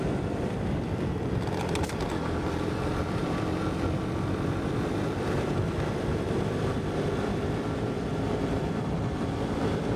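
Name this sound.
ATV engine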